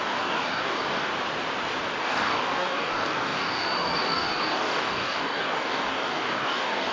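Steady rushing background noise in a room, with a brief click just after the start.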